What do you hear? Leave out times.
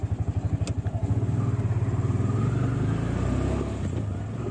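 Engine of a CNG auto-rickshaw, heard from inside its cab while riding. It chugs in rapid, even pulses.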